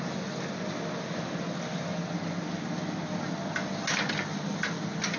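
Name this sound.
motorboat engine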